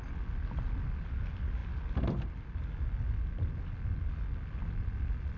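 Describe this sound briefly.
Wind buffeting the microphone as a steady low rumble.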